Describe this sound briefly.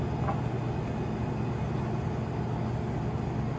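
Steady low hum of kitchen machinery.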